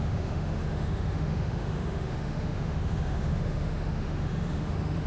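Steady drone of a river motor ship's engines under a rushing noise of wind and water.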